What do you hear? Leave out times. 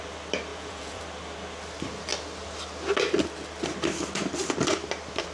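Plastic clicks and taps from a plastic rice-flour jar: a spoon knocking on the jar a couple of times.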